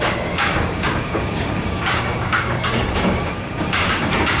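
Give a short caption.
Overhead sectional garage door closing under its electric opener.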